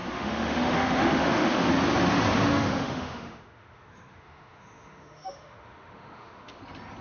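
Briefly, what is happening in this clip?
McNeilus front-loader garbage truck working a Curotto-Can arm: the diesel engine revs with the hydraulics as a cart is lifted and tipped.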